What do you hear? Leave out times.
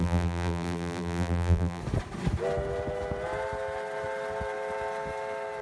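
Steam locomotive passing with loud running and exhaust noise.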